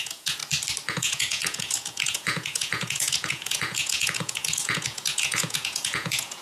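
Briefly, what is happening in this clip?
Sound test of a Geonworks F2-84 tenkeyless mechanical keyboard fitted with hand-lubed Cherry MX Clear-Top Black linear switches: continuous typing, a dense stream of key clacks.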